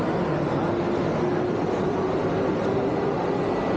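Steady din of a busy airport terminal hall: indistinct crowd voices and machinery hum at an even level, with a faint held tone.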